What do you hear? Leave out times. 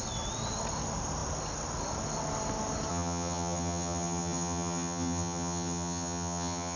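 Steady chorus of crickets and other insects, a continuous high-pitched buzzing and fast even pulsing, with a faint short chirp now and then.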